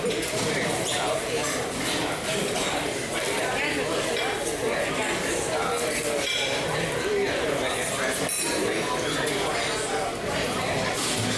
Central LA, Los Angeles, Kalifornien, USA - canter's deli
canter's deli, late lunch time. customers, cutlery and dishes..
22 January, 14:00